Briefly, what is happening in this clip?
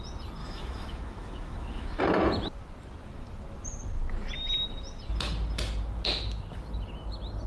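Household objects being handled: rubbing and brushing.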